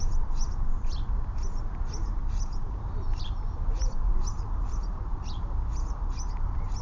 Plymouth, UK - Sparrows, Kinterbury Creek
7 December 2013